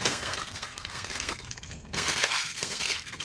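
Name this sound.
plastic bag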